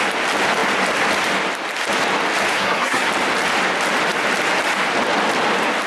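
A crowd applauding steadily, a dense unbroken clatter of clapping.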